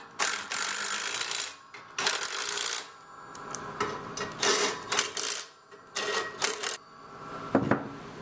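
Steel press-brake die pieces being handled and seated: repeated metal clinks and knocks with stretches of steel scraping and sliding over steel. About seven and a half seconds in there is a heavy thud, and just before the end a steady high-pitched squeal starts.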